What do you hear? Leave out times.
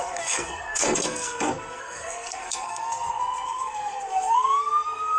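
A wavering siren-like tone sliding slowly and unevenly up and down, over a few sharp metal clicks as the fittings of an old electric fireplace are handled.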